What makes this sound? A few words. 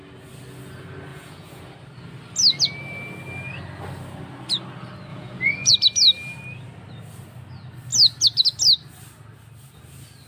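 white-eye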